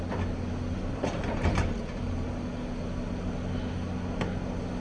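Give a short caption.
Hyundai crawler excavator's diesel engine running steadily under load while it digs rubble and swings a full bucket, with scattered metal clanks and knocks as it works.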